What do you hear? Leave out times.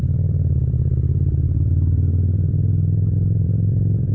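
Yamaha MT-07's 689 cc parallel-twin engine running as the bike is ridden in traffic, its pitch rising and falling as the throttle is opened and closed.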